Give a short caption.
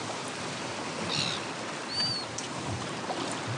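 Water lapping and slapping against the hull of a small boat, an even rushing wash, with a few short high-pitched seabird calls scattered through it.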